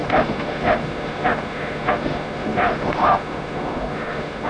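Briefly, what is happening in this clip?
Dogs barking and yipping in short repeated calls over the chatter of a crowd.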